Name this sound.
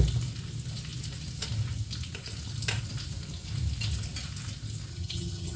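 chopsticks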